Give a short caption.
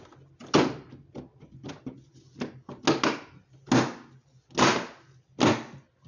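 Plastic front panel of a Vivax split air-conditioner indoor unit being handled and pressed shut: scattered soft clicks.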